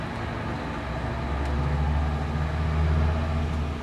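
Low, steady hum from the car, growing slightly louder toward the middle and easing off near the end.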